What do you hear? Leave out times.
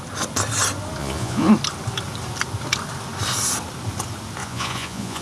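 Close-miked eating sounds: chewing and lip smacks of rice and chicken kaldereta eaten by hand, with small clicks.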